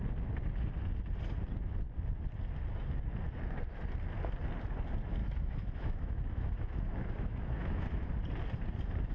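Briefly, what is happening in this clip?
Wind buffeting a helmet-mounted camera's microphone at speed, over the steady rumble of mountain-bike tyres on a dirt trail, with frequent small clatters from the bike over rough ground.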